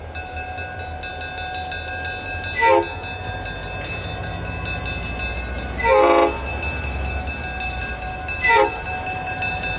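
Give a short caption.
Illinois Central diesel locomotive rumbling as it approaches a grade crossing, with the crossing bells ringing steadily.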